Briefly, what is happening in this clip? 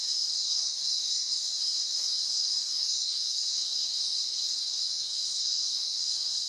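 Cicada buzzing: a loud, continuous high-pitched drone that holds steady without a break.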